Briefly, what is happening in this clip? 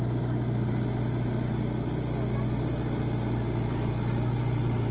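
Mahindra tractor's diesel engine running steadily under load as it pulls a rotary tiller through a flooded paddy field.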